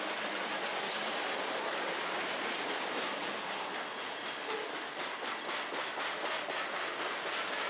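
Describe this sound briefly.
Covered hopper cars of a freight grain train rolling past close by, a steady rumble of wheels on rail with a rhythmic clickety-clack of the wheels over the track.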